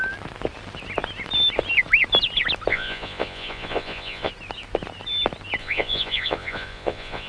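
Birds chirping, with short repeated calls, over steady footsteps at about two steps a second.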